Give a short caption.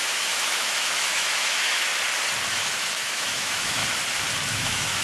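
Heavy rain falling steadily in a thunderstorm.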